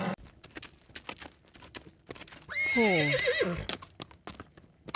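Horse hooves clip-clopping in an irregular run of knocks, with a horse whinnying once about three seconds in, its pitch falling away.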